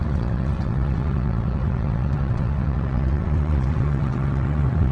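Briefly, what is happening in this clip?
2015 Ram 3500's 6.7-litre Cummins turbo-diesel inline-six pulling steadily at cruising speed, heard from inside the cab as a low, even drone.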